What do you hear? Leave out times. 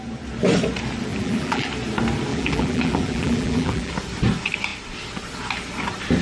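A metal spoon scraping and knocking against a mixing bowl as a crumbly mixture is stirred, in irregular clicks.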